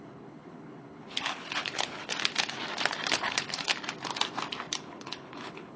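Plastic candy-bar wrappers crinkling as two packets are handled and turned over in the hands. The crinkling starts about a second in and dies away about five and a half seconds in.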